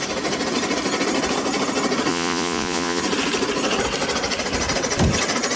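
Railking battery-powered toy steam locomotive running along its track: a steady, rapid whirring rattle from its small electric motor and wheels, broken by a single sharp thump about five seconds in.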